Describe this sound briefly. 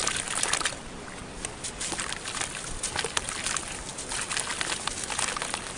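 Hands crumbling a wet sand-and-charcoal block into a tub of water and squeezing and sloshing through the soaked mush, with gritty crumbling, splashing and squelching.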